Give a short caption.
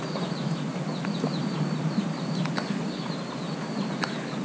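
Stormy outdoor ambience.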